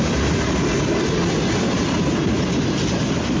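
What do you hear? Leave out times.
Freight train rolling past close by at a steady speed: a continuous heavy rumble of gondolas, flatcars and covered hoppers, with the wheels clattering over the rail joints.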